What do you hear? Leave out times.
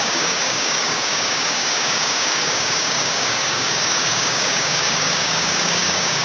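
Steady hiss of background noise with no distinct tool clicks or knocks.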